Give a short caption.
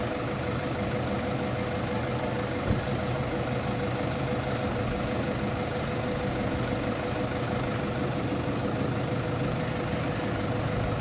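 Toyota Hilux pickup's engine idling steadily.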